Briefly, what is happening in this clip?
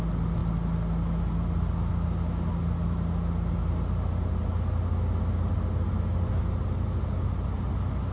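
Shuttle bus cruising at steady speed, heard from inside the cabin: a continuous low engine drone over an even rush of tyre and road noise.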